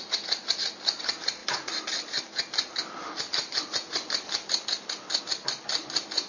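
A small brush flicking quickly over the aluminium grinding chamber of a Bentwood Vertical 63 espresso grinder, sweeping out retained coffee grounds. The strokes are faint and even, about eight a second, with a short pause about three seconds in.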